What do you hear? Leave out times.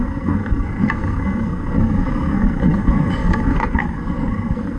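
Bicycle riding over a leaf-strewn dirt trail: a steady rumble of tyres on ground and leaves, broken by scattered sharp clicks and knocks from the bike over the rough ground.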